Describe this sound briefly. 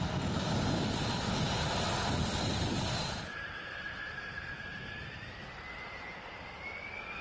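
Jet engines of an Airbus A320-family airliner, CFM56s, running loud and steady at close range as the aircraft moves past, with a steady whine over the rush.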